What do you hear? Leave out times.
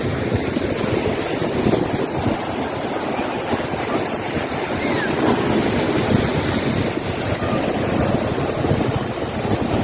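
Sea waves breaking and washing in as surf, with wind buffeting the microphone.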